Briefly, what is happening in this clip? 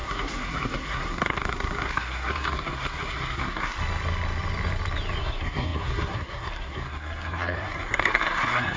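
Two-stroke racing kart engine heard on board at speed, its pitch climbing and falling repeatedly as the driver accelerates out of corners and lifts into the next.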